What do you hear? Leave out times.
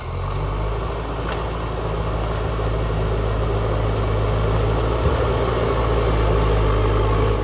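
JCB backhoe loader's diesel engine running hard as the front bucket pushes soil and boulders. The engine note sags and picks up again several times, with a few sharp knocks of rock.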